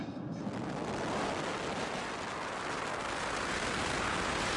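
Steady, loud rush of wind and road noise from a car driving at highway speed, starting abruptly about half a second in.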